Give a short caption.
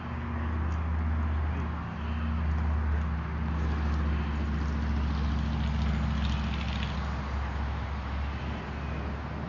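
A motor vehicle's engine running nearby.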